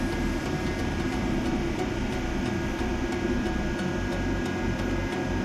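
Steady mechanical hum and hiss of pump-room machinery, with a faint regular ticking.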